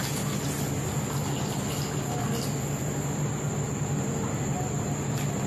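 Milk poured from a mug into a bowl of crushed biscuits, a faint, steady trickle over a low, steady room hum.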